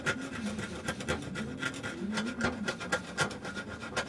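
Screwdriver scraping paint off a painted mini lathe part held in a vice, in repeated short, irregular strokes as the paint flakes away. A faint engine revving up and down runs underneath for the first few seconds.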